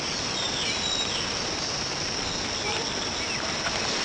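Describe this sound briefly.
Steady chorus of crickets, an even high-pitched trilling that holds unchanged throughout.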